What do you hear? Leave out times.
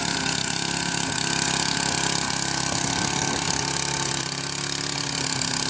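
Craftsman walk-behind gasoline lawn mower running steadily while mowing grass.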